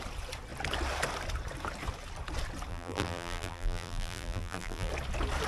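Steady wind and water noise on a small boat at sea, with scattered light clicks, as a spinning reel is cranked in against a hooked fish on a hard-bent jigging rod.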